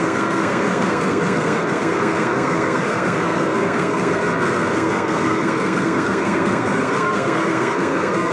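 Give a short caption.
Steady, continuous street ambience of a roadshow procession: a dense, unbroken wash of vehicle engine noise and crowd din, with no single sound standing out.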